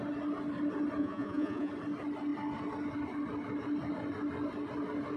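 Excavator running steadily during a lift: a diesel drone with a constant humming tone.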